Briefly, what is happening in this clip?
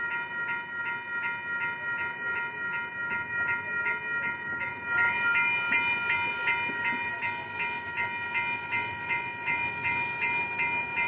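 Railroad crossing warning bells ringing in a quick, steady repeating pattern, over the low rumble of freight cars rolling slowly through the crossing in reverse.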